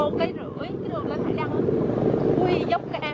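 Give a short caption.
Motorbike engine running as it climbs a steep road, with wind rumbling on the microphone.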